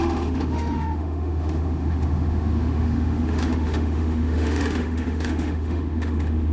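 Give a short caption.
Heavy diesel construction machinery running steadily with a deep, continuous rumble: a Dynapac single-drum soil roller compacting close by, with a Hidromek 102B backhoe loader working further off.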